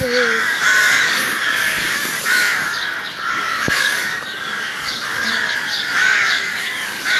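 A flock of birds calling over and over, with a single sharp knock about three and a half seconds in.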